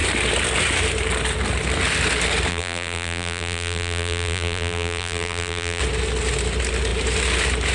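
Footsteps crunching through dry leaf litter and brushing past undergrowth, over a steady low hum.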